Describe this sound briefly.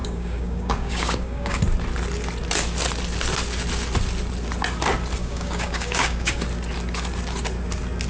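Trading-card pack wrappers crinkling and tearing.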